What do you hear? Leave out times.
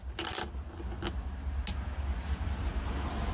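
Several separate sharp metallic clicks and clinks as a heavy battery cable's ring lug is handled onto a terminal stud.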